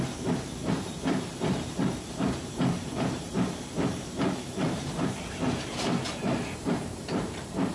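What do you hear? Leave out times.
Steam locomotive 2685 working hard, heard from the cab at the firebox.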